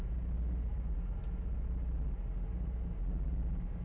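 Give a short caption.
High-speed passenger boat's engines running at cruising speed, a steady deep rumble heard inside the cabin, with a few faint steady tones above it.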